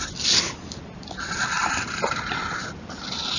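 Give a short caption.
Graphite pencil scratching across paper in faint strokes: several short strokes.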